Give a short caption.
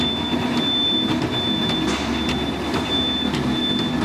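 Automatic stainless-steel cutlery polishing machine running: a steady, loud mechanical din with a constant clatter of small clicks from its buffing wheel and fork-and-spoon holder mechanism.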